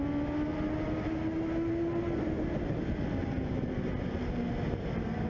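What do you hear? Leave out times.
On-board sound of a Legend race car's Yamaha motorcycle engine at race pace over wind and road noise.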